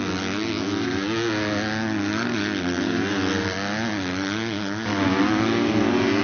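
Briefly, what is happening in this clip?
Several motocross race bikes' four-stroke engines running on the track, overlapping, their pitch rising and falling again and again as the riders open and close the throttle and shift through the gears.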